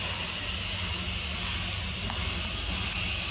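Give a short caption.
Steady high-pitched outdoor hiss over a low hum.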